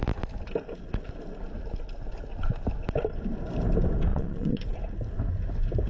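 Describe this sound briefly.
Underwater noise picked up by a camera beneath the sea: a steady muffled wash full of sharp clicks and crackles.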